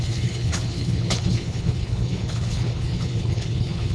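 Steady low hum in the room with a faint steady tone, broken by four sharp clicks of a computer mouse at uneven intervals as the 3D cabinet model is worked on.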